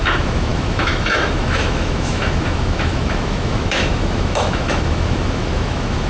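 Scattered light clicks and taps of bicycle stem and handlebar parts being handled and fitted together, about eight in all, the sharpest about one and three and a half seconds in.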